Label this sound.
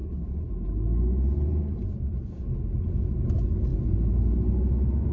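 car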